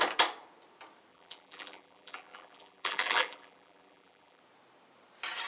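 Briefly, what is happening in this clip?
Wire coat hanger pushed through the wedged-open top gap of a closed sectional garage door, scraping and tapping against the door and wooden header as it fishes for the opener's emergency release. Irregular clicks and rubs.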